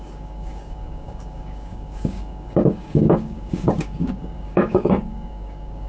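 A wooden rolling pin rolls quietly over gingerbread dough on a tabletop. About two and a half seconds in, a quick run of sharp wooden knocks and clatters follows as the rolling pin and a carved wooden gingerbread mould are set down and moved on the table, the loudest knock about four and a half seconds in.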